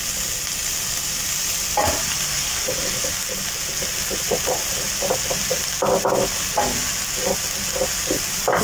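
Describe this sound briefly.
Beef browning in an enamelled casserole pot, sizzling steadily, with scattered soft knocks as chunks of courgette and carrot are dropped into the pot.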